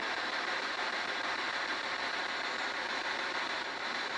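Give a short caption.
Steady hiss of radio static from a spirit box sweeping through stations while it waits for an answer.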